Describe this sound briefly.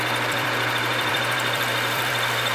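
Metal lathe running steadily, its spindle turning a workpiece held off-centre in a four-jaw chuck while the cutting tool takes a turning cut and throws off chips, over a constant motor hum.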